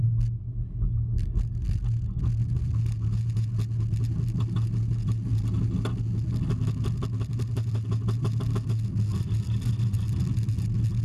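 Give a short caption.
Roller coaster train on a hybrid wood-and-steel track rolling along its course, a steady low rumble that holds all the way through.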